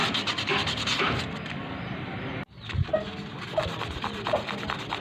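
Coconut-shell ring being sanded by hand on 400-grit sandpaper: quick, scratchy back-and-forth rubbing strokes, with a brief break a little past halfway.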